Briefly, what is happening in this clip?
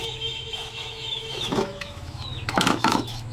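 Chickens: many short, high chick peeps and hen clucks.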